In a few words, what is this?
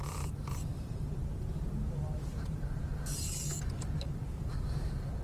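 fish splash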